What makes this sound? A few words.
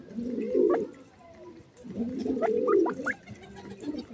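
dove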